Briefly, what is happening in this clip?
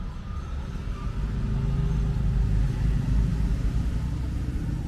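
Motor vehicle running with a low rumble and road noise.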